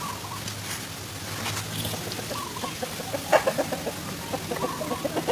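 Animal calls: a few short calls, then a sharp click a little under three and a half seconds in followed by a quick run of short pulsed calls, about five a second for two seconds, over a low steady hum.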